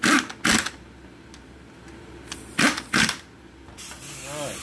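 Cordless drill-driver run in short bursts on the bolts of a transfer case shift plate, snugging them down: two quick bursts just after the start, then two more about 3 seconds in.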